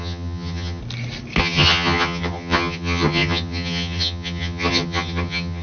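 Fingers handling and posing a vinyl S.H. MonsterArts Godzilla 1962 figure: faint rubbing and scattered light clicks and scrapes, the loudest about one and a half seconds in.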